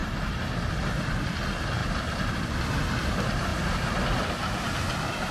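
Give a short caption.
John Deere 9400 combine harvesting corn: its diesel engine and threshing machinery run steadily, with a wavering high whine over the noise, as it passes close by.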